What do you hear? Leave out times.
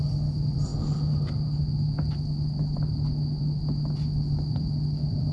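Crickets and other night insects trilling steadily in one high, even tone, over a low steady hum.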